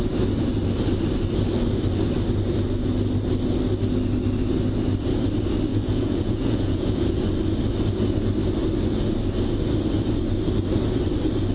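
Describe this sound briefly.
Light aircraft engine running steadily in cruise flight, with wind rushing over the microphone.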